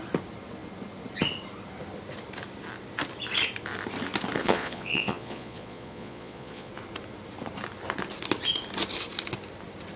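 Wrapping paper crinkling and rustling in irregular bursts as a cat paws and bites at wrapped presents. A few short high chirps come through in between.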